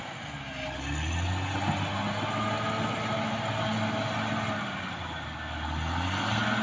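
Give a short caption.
Caterpillar D6R XL bulldozer's diesel engine running steadily.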